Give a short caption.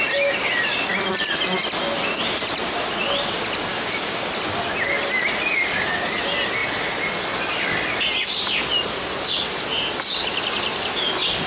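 Small songbirds chirping and singing, many short twittering calls scattered throughout.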